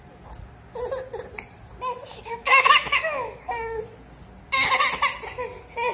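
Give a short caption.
A toddler girl laughing and squealing in short bursts.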